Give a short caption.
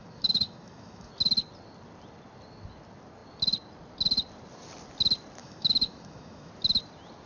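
Cricket chirping.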